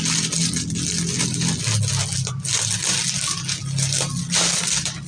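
Thin plastic courier mailer crinkling and tearing as it is pulled and cut open by hand, with a few sharp crackles.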